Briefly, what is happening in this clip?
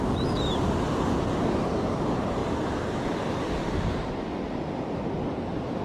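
Ocean surf breaking and washing up the beach in slow swells, with wind buffeting the microphone.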